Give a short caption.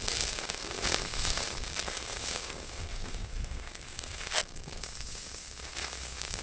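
Pork and leek yakitori skewers sizzling on a wire grill net over a wood fire, with fat spitting and crackling.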